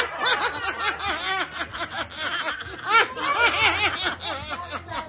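Several people laughing together, their laughs overlapping, with a louder burst about three seconds in.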